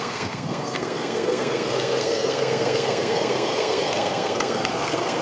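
Steady outdoor background hiss: an even noise with no distinct events.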